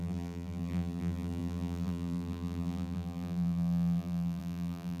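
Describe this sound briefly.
Rock bouncer buggy's engine running at fairly steady revs as the buggy climbs a rocky trail.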